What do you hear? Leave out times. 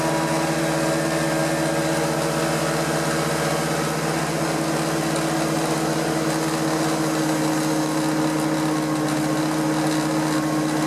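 Prochem Performer 405 truck-mount carpet cleaner running: its Nissan A15 four-cylinder engine drives the Sutorbilt blower and Cat pump under load, with the pump at about 1,000 psi and about 15 inches of vacuum.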